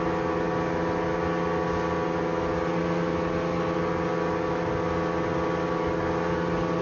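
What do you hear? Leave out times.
Speedboat running at steady cruising speed: a constant, loud engine drone holding one pitch, over the rushing hiss of spray and wake off the hull.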